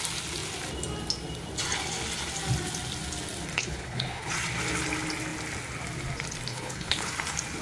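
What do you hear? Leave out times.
Okra pakoras frying in shallow hot oil in a wok.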